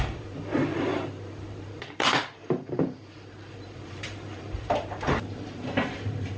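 A run of separate kitchen handling knocks and clicks as soup is ladled into a plastic food tub, the tub is lidded and carried off, and cupboard doors are shut; the sharpest click comes about two seconds in. A steady low hum runs underneath.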